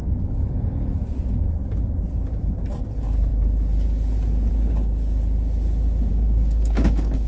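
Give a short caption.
Car cabin noise picked up by a dashcam.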